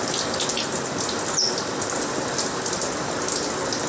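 Shower spray running steadily, water hissing and splattering in a shower stall. A brief high squeak about one and a half seconds in.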